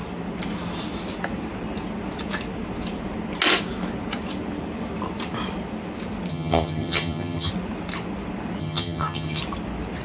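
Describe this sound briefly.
Close-up eating sounds: instant fire noodles slurped and chewed, with scattered sharp clicks and taps.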